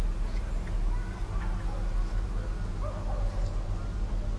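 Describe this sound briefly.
An old bus passes close by.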